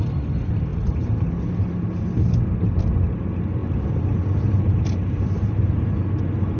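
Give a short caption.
Road noise inside a moving car's cabin: a steady low rumble of engine and tyres, with a few faint ticks.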